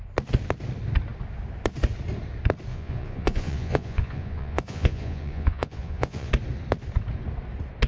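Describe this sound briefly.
Aerial fireworks going off in a rapid barrage.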